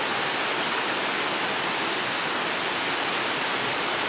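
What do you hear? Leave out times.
Mountain waterfall cascading over rocks: a steady, full rush of water.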